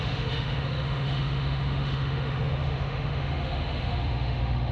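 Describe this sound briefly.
Metra EMD F40PH diesel locomotive moving a bilevel commuter train slowly past, its V16 two-stroke engine running with a steady low drone.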